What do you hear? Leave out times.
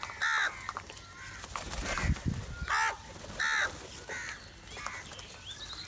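House crows cawing: runs of short, harsh caws in quick succession, in bursts with quieter spells between.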